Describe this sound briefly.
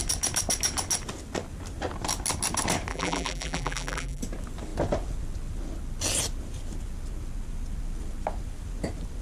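Ratchet socket wrench clicking in several quick runs as it turns the bolts of a motorcycle's front sprocket cover, with a few single metal knocks between the runs.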